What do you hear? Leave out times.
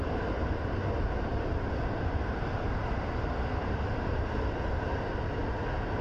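JR West 223 series electric train running at speed through a tunnel, a loud, dense rail and wheel noise heard from the front cab.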